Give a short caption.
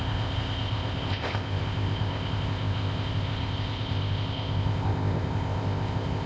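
A fire engine's diesel engine running steadily: a deep, even rumble with a thin, steady high whine over it.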